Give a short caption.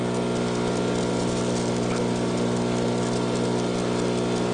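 Aquarium filter running.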